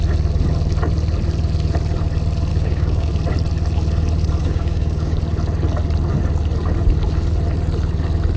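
Steady low hum of the boat's motor, with water washing and splashing against the hull.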